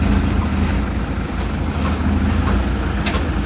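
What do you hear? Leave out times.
Diesel engines of a dump truck and bulldozer running and changing pace as they work soil.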